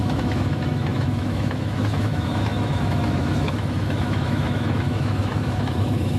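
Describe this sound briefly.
Rice combine harvester's engine running steadily with a low, even hum as the machine drives slowly along a dirt track.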